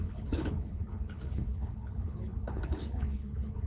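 Kittens eating from a small steel bowl: faint chewing and lapping with a few small clicks, over a low steady rumble.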